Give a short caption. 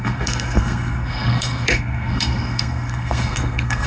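A back scratcher scratching over a cat's fur on a leather chair: irregular light scratches and sharp clicks.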